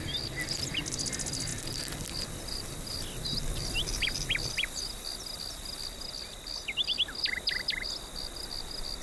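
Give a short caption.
Outdoor ambience: an insect calling in a steady, evenly repeating high pulse, with scattered short bird chirps over a low background rumble and a few light clicks.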